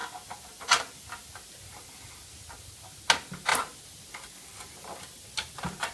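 Scattered light clicks and taps of a small plug-in circuit board being handled and pressed onto its connector on the amplifier's circuit board, a few sharp clicks spread irregularly over several seconds.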